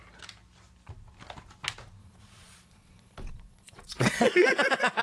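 Scattered light clicks and taps, typical of typing on a computer keyboard. About four seconds in, a loud voice-like sound with a wavering pitch cuts in and runs to the end.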